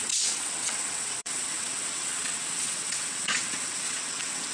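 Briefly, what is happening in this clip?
Machete work: soft scraping in soil.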